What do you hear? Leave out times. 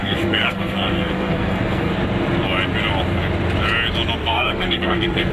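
Goggomobil's air-cooled two-stroke twin engine running steadily under way, heard from inside the small car.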